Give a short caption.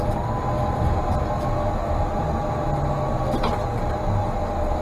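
Tatra T3P tram running along the track, heard from on board: a steady low rumble of wheels on rail with a steady electrical whine over it and a few sharp clicks and knocks.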